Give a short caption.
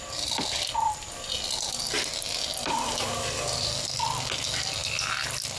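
A urine stream splashing into a cooking pot, with sharp splats scattered through it as the liquid hits the pot and pools.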